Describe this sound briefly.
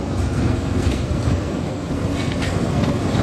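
JCB 3DX backhoe loader's diesel engine running steadily under load as the backhoe arm digs, with a few scattered knocks from the bucket working soil and stones.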